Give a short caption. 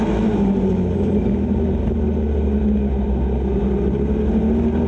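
Race truck engine heard from inside the cockpit, running hard at speed.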